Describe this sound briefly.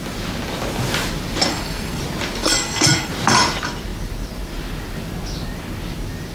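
China cups and saucers clinking against each other and the wooden coffee table as they are handled and set down. There are a few light knocks.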